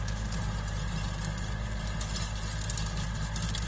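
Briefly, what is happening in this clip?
Tractor's diesel engine running steadily as it pulls a rear-mounted rotary tiller through soil, with a crackling hiss over the engine note. The sound slowly fades as the tractor moves off.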